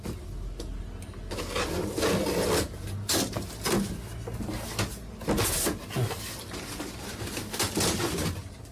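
Cardboard shipping box being opened by hand: packing tape cut, the flaps pulled open and a plastic-wrapped item drawn out, giving a string of scrapes, thumps and rustles.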